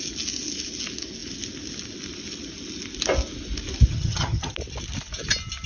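Portable gas stove burner running with a low steady flame noise. About three seconds in, the knob is turned and the flame noise stops. A sharp knock follows about a second later, the loudest sound, then scattered knocks as the metal sandwich press is handled.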